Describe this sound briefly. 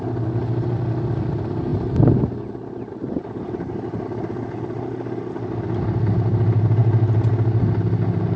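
Low engine drone from a large ship passing in the channel, swelling and fading.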